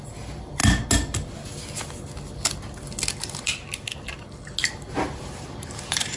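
An egg being cracked: two sharp taps about half a second in, then small crackles of the shell being pulled apart by hand.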